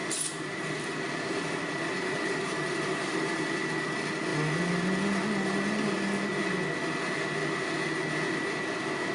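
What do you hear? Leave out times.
Hand hammer striking a square punch into red-hot steel bar on an anvil.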